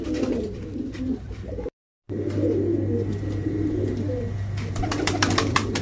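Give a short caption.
Domestic pigeons cooing steadily, with several overlapping calls, over a low steady hum.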